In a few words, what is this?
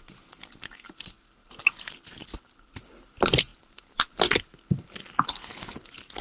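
slime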